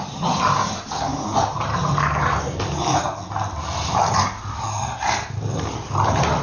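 Two English bulldogs growling in play as they tussle and tug at a toy between their mouths. The growls come in rough bursts about once a second over a low rumble.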